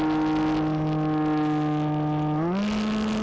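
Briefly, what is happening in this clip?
RC model airplane's motor and propeller heard from the plane's onboard camera, a steady droning hum with rushes of wind noise.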